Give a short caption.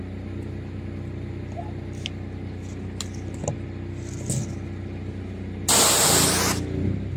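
Pressure washer running steadily with a low hum, with scattered light clicks and knocks.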